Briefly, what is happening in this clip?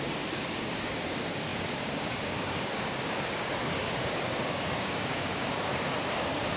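Waterfall rushing steadily.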